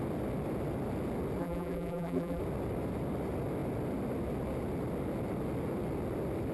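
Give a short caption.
Open-cockpit Waco biplane in cruising flight: a steady drone of engine and propeller mixed with wind rushing over the wing-mounted camera's microphone.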